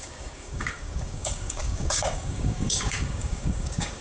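Goat trotters being dropped by hand into a metal pressure cooker, their bones knocking on the pot and on each other in irregular clicks and clunks, about half a dozen of them.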